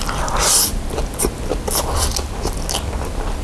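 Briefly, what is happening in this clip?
Close-miked biting into crispy fried chicken coated in gochujang glaze.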